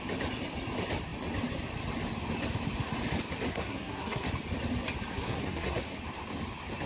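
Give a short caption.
Express passenger train, hauled by an electric locomotive, passing close by at speed: a steady loud rumble of wheels on rail with fast clickety-clack.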